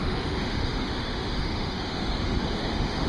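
Surf breaking and washing up the beach, a steady rushing noise, with wind buffeting the microphone.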